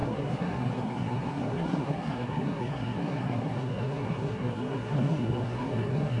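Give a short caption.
Inside an old X10 electric commuter train running at speed.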